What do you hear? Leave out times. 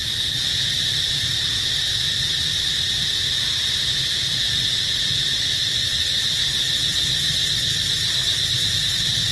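Steady, high-pitched insect chorus, with a low steady hum underneath.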